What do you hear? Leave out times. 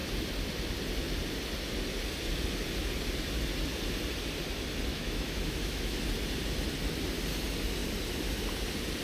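White water of a river below a dam rushing steadily, a continuous low rumble with no breaks.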